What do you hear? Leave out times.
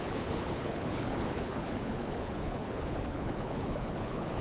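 Ocean waves and wind.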